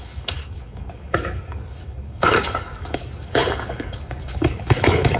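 A pickleball rally: paddles hitting a plastic pickleball back and forth, a string of sharp pops about once a second. The loudest come about two and a half and three and a half seconds in.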